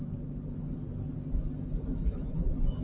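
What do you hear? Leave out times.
Steady low engine hum and road rumble of a car being driven at an even speed, heard from inside the cabin.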